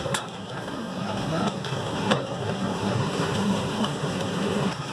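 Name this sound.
frying food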